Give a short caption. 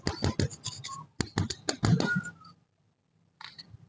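Plastic lollipop wrapper crinkling as it is handled between the fingers: two flurries of sharp crackles.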